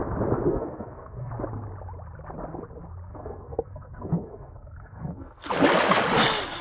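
Muffled underwater water sounds, bubbling and gurgling with the high end cut away, as a swimmer moves below the surface. About five and a half seconds in the sound suddenly opens up into a loud splash and sloshing of water as he breaks the surface.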